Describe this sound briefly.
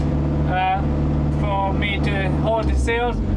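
Hitachi long-reach excavator heard from the cab: the diesel engine runs steadily under load with a steady hydraulic whine as the bucket digs and lifts mud.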